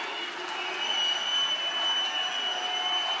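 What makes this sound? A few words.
crowd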